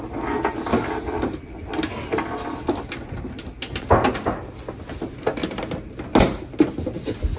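Ethernet patch cords being handled and plugged into a small network switch: cable rustling with scattered clicks and knocks, the loudest a sharp knock about six seconds in.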